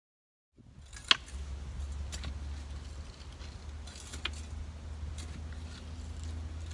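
A steady low hum with a few light, sharp metallic clinks scattered through it, the sharpest about a second in; it begins after a brief moment of dead silence at the very start.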